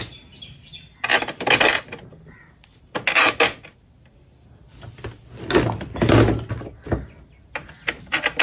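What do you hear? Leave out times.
Handling noise from reassembling a mixer grinder's metal motor housing: irregular rubbing, knocks and clicks as the base is turned over and its screws are fitted.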